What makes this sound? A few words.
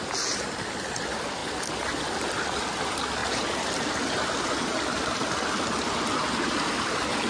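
stream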